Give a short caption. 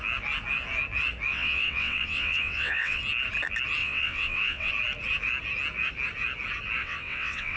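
A chorus of many frogs calling at once: an unbroken mass of fast, high-pitched pulsing calls overlapping one another.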